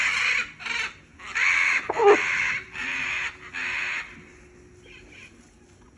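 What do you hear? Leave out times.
Macaws squawking: harsh, raucous calls in quick runs of several squawks each.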